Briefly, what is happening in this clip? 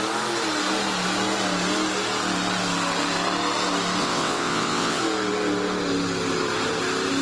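A mud-bog Jeep's engine runs hard at high revs as the Jeep ploughs through the mud pit.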